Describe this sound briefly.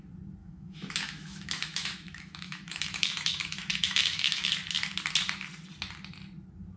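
Aerosol spray paint can being shaken.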